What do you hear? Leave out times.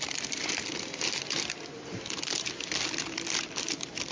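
Clear plastic sleeves around potted orchids crinkling and crackling as they are handled and pushed aside, in irregular rustles.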